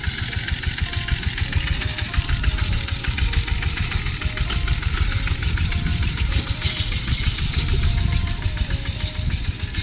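Single-cylinder diesel engine of a two-wheel walking tractor running with a steady rapid beat as it pulls cage wheels through a wet rice paddy. It grows louder over the first half as it comes closer.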